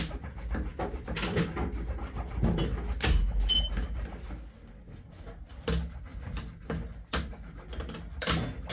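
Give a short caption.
Knife cutting and scraping at the white plastic nozzle of a sealant tube against a granite countertop: a long series of short, sharp clicks and scrapes.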